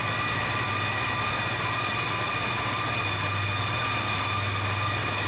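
Brake lathe running in the background while it resurfaces a brake rotor: a steady hum with several steady high-pitched tones over it.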